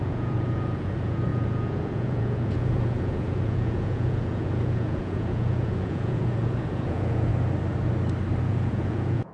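Idling diesel engines of fire trucks at a crash scene: a steady low rumble with a throb about once a second. It cuts off suddenly just before the end.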